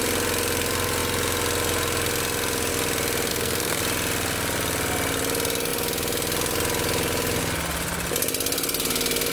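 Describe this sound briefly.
Walk-behind tractor (motoculteur) engine running steadily while driving along a dirt track.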